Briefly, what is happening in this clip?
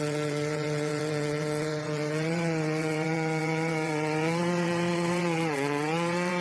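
Stihl MS 382 two-stroke chainsaw running at full throttle while ripping a log lengthwise in a chainsaw mill frame.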